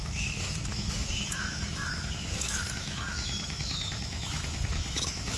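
Outdoor ambience: small birds chirping in short, scattered notes over a low steady rumble.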